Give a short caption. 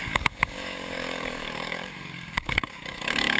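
Honda CRF 250 four-stroke single-cylinder dirt-bike engine revving hard in several bursts, its pitch climbing and falling, easing off between them. Sharp knocks and clatter come from the bike riding over rough dirt.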